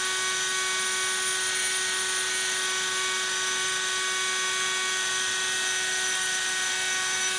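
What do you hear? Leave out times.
Small electric milling spindle on an industrial robot running at steady speed: a constant hum with several steady high tones.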